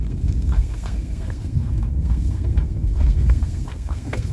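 Car driving over snow-covered lake ice, heard from inside the cabin: a steady low rumble of tyres and engine with scattered light clicks and rattles.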